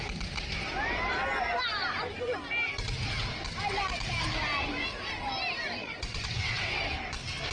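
Fireworks display: sharp bangs of bursting shells, about a dozen, several coming in quick clusters of two or three.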